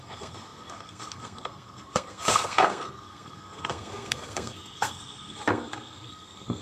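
Cardboard box being handled and opened by hand: scattered scrapes, taps and rustles, loudest about two and a half seconds in, as the lid comes open and the plastic screen magnifier is slid out.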